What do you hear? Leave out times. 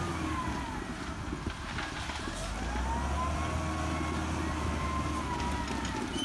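LiuGong 836 wheel loader's diesel engine revving up and falling back again and again as the machine works a heap of crushed stone.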